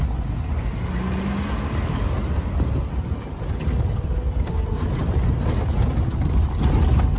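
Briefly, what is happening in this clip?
Maruti Gypsy 4x4 on the move: a loud, steady rumble of engine and road noise, with frequent knocks and rattles throughout.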